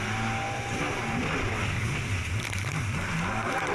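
Stand-up jet ski's engine running under throttle, its pitch rising and falling through a hard banked turn, over the rush of water and spray. A couple of sharp slaps come about three seconds in and again near the end.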